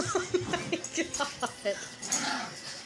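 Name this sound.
dog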